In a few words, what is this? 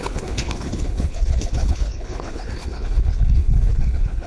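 pigeon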